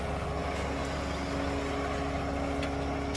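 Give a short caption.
Ready-mix concrete truck's engine running steadily.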